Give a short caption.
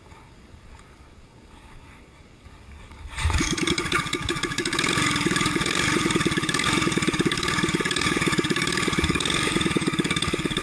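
Four-stroke single-cylinder engine of an Irbis tiller air-propulsion unit on an inflatable airboat.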